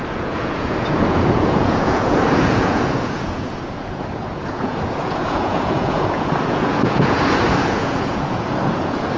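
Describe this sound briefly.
Sea waves washing in on a pebble shore.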